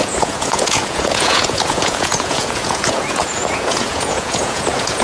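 Horse hooves clip-clopping in an uneven rhythm.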